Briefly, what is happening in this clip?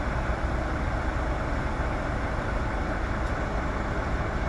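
Diesel engine of a Unic crane truck running steadily, turning the crane's hydraulics while it holds a container in the air.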